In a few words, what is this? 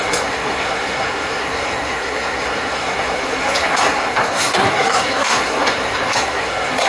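stacker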